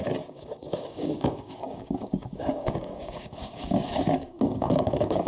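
Unpacking a steel brake disc from its cardboard box: cardboard and packaging rustling and scraping, with a few sharp knocks, the loudest near the end.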